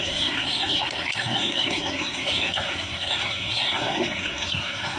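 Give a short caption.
A herd of pigs grunting and snuffling in a muddy wallow, over a busy background of short high chirps.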